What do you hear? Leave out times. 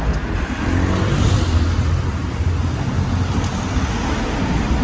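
A car going by on the street.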